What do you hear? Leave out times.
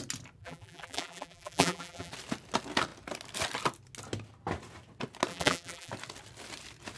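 Plastic wrapping on sealed baseball card boxes and packs being crinkled and torn open by hand: irregular crackling throughout, with sharper tears now and then.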